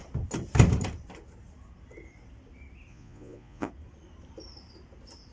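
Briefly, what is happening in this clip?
A cabinet drawer on metal ball-bearing slides being handled, with a cluster of knocks and rattles as a corded power tool is lifted out of it.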